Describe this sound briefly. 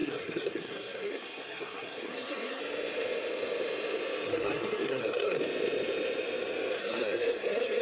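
Underwater sound of a venturi suction dredge running.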